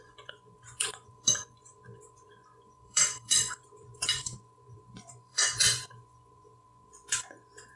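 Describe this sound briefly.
Close-up eating sounds of roast chicken eaten by hand.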